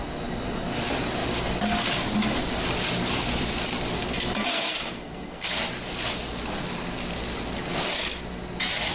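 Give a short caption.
Irregular clinking and clattering of pots, dishes and ice in a kitchen, with some water sounds, as freshly steamed lobsters are moved into ice to cool them.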